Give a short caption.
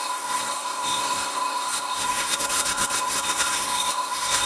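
Small wood lathe running with a steady motor hum while a hand-held turning tool scrapes and cuts a spinning ash finial, the cutting hiss swelling and easing as the tool works.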